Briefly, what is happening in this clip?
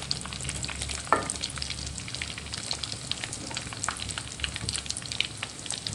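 Egg-and-biscuit-crumb-coated fish pieces frying in hot oil in a kadai, a faint sizzle with scattered crackles, as they are turned with a steel slotted spoon.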